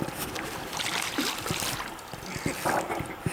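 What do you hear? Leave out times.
Soft, steady river and wind noise.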